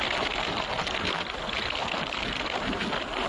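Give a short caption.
Wind buffeting the microphone of a moving motorbike, a steady rushing with rapid flutter over the faint running noise of the ride.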